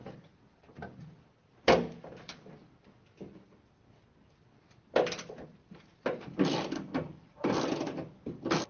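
Hand tool clicking and clattering against the metal inner panel of a car's trunk lid while the bolts holding the factory lip spoiler are undone: a sharp click about one and a half seconds in, then a busy run of rattling and scraping from about halfway.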